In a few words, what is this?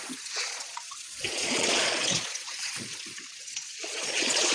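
waves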